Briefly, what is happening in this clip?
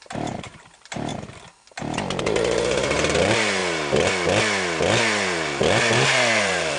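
Chainsaw engine sputtering in three short bursts.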